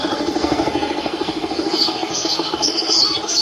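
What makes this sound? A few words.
engine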